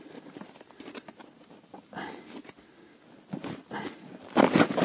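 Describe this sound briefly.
Water poured from a plastic bottle at an ice-fishing hole, with the bottle crackling in the hand.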